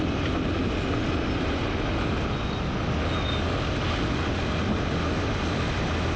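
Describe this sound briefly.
Steady road and vehicle noise.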